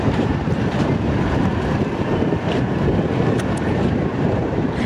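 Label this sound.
car horn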